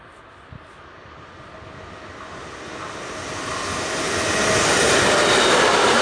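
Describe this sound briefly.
Container freight train passing a station platform without stopping.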